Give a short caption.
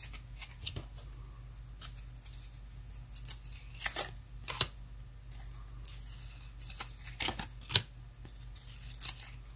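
1992 Fleer Ultra baseball cards being handled and flipped one at a time, with scattered short snaps and scrapes as the stuck-together cards are pulled apart.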